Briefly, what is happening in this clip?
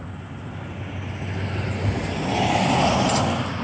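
A vehicle passing on the street.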